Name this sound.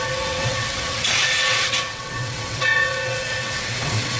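steam locomotive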